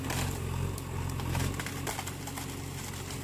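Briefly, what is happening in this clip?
Diesel engine of a JCB 3DX backhoe loader running steadily under work, with scattered sharp knocks and clatter.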